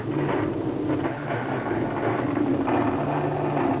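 Hexbug bristle bot's vibration motor buzzing steadily as it crawls over a board of laser-cut acrylic pieces, with a light rattle from the plastic.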